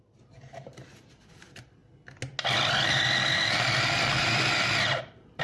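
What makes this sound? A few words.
food processor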